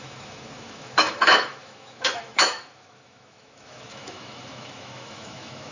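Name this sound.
deep frying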